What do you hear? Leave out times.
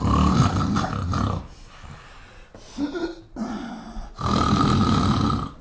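A man snoring loudly.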